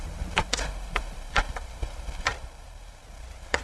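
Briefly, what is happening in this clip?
Knitting needles clicking against each other as stitches are worked: about a dozen faint, irregularly spaced clicks.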